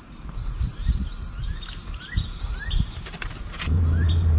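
Summer insects, crickets or cicadas, buzzing in a steady high tone, with a run of short rising chirps and a few soft low knocks. Near the end a steady low hum comes in and the sound grows louder.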